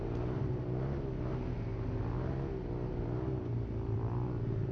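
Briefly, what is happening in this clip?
ATV's single-cylinder four-stroke engine running under load on a dirt trail, its pitch rising and falling again and again as the throttle is opened and eased off.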